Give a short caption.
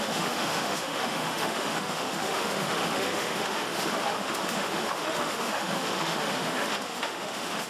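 Loud, steady clatter of crushed ore pouring off a conveyor belt's head pulley amid running ore-processing machinery.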